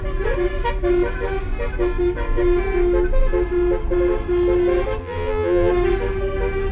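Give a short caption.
A tune of held notes stepping up and down in pitch, over a steady low vehicle rumble.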